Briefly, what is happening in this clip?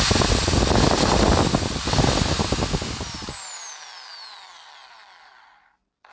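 Bosch GSB 10 RE corded drill's motor running free on a test run after its armature has been replaced.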